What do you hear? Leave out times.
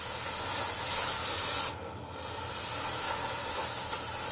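Oxy-fuel cutting torch hissing steadily as it cuts away steel on an old hydraulic cylinder's rod end pin supports, the hiss briefly dropping out several times.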